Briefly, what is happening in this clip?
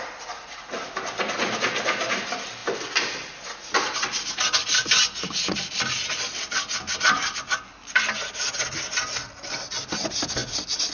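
Toothbrush bristles scrubbing cleaner foam and grime on plastic and metal parts under the front hood, in quick back-and-forth strokes with a couple of short breaks.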